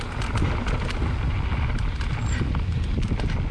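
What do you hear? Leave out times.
Mountain bike riding fast down a dirt jump trail: wind rumbling on the camera mic, tyres on dirt, and the bike's chain and frame rattling, with many sharp clunks over the jumps and landings.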